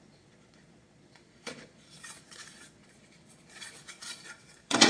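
Plastic model kit parts being handled: a single click, then faint light rustles and ticks as the styrene interior tub is turned in the hands, and a short louder clatter near the end as parts are shifted.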